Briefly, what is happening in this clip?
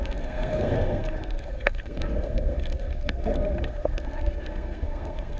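Underwater sound picked up by a submerged camera over a shallow reef: a steady, muffled rumble of moving water with many scattered faint clicks and crackles.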